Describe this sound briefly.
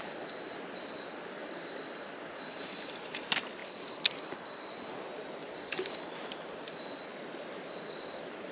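Sharp clicks from a Lew's Mach Pearl spinning reel being worked as a spinner is cast and retrieved.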